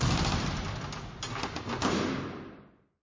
Sound effects > Other
Closing large metal door-002
bunker, clang, closing, door, echoing, fortress, gate, heavy, industrial, large, metal, resonant, scraping, sealing, secure, slam, thud, vault